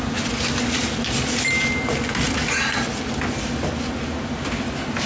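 American Standard furnace blower running steadily, with a few light scrapes and knocks as a cardboard-framed pleated air filter is slid into its slot in the furnace.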